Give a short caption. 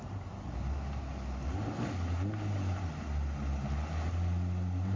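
Personal-watercraft engine of a jet-ski-based amphibious side-by-side, idling with a low, uneven pulse as it backs off the trailer and idles out.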